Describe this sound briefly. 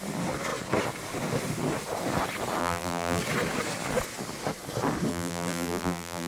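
Footsteps crunching in deep snow at a steady walking pace, with the scraping hiss of a plastic fishing sled dragged over the snow behind.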